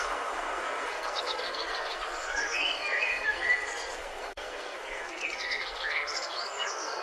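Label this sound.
birds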